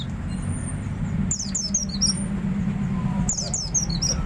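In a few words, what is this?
songbird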